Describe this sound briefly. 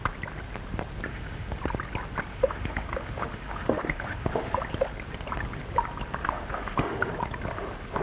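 Firework spark fountain crackling and fizzing: a dense run of small irregular pops over a steady low hum.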